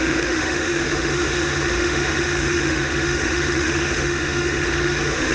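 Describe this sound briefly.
Aerolite 103 ultralight's two-stroke engine and propeller droning steadily in cruise flight.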